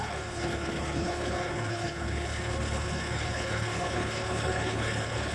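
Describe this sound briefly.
Electric motor and propeller of a Bixler 3 foam RC plane whining in flight.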